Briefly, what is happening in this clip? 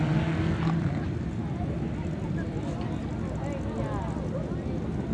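Engines of several Kart Evo autocross buggies racing away on a dirt track.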